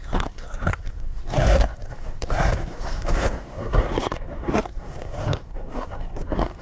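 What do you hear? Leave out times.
Close-miked crunching of packed shaved ice being bitten and chewed.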